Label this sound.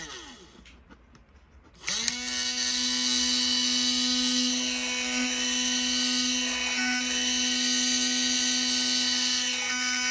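electric motor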